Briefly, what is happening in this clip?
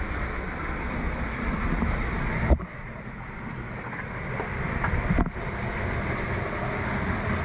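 Steady rush of waterfall water.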